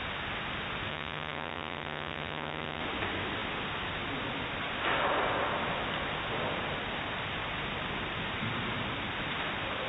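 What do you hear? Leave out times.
Steady, loud hiss of background noise.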